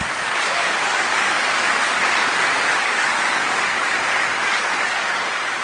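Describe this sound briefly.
Audience applauding.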